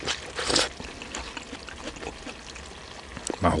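Slurping udon noodles: two short, airy slurps within the first second.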